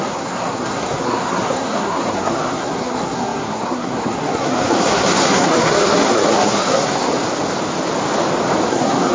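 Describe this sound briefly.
Sea waves washing in a swell, with wind on the microphone.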